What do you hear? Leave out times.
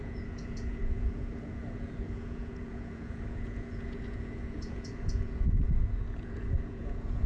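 A steady machine hum, with a few low thumps.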